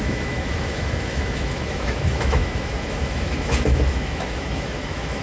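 Steady low rumble with a few soft knocks and clicks, the loudest about three and a half seconds in.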